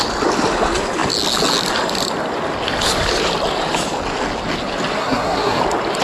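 Fast-flowing river water rushing, with wind on the microphone and the rubbing of a gloved hand against the camera.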